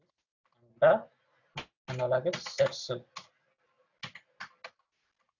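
Computer keyboard keys pressed while typing a short entry: a few clicks just after the start, then three separate key taps near the end.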